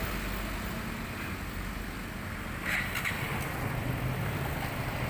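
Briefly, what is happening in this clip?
Road traffic going by.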